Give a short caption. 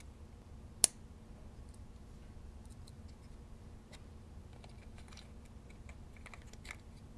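Small clicks and taps of an HO scale model locomotive shell being handled and pressed onto its chassis, scattered and faint.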